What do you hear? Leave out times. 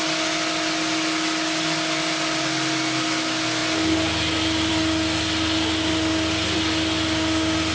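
CNC machining center milling hardened steel with a 6 mm carbide ball end mill: a steady spindle whine over a constant hiss.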